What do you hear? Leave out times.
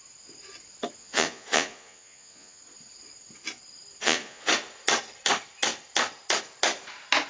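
Hammer blows on wood, as in nailing boards.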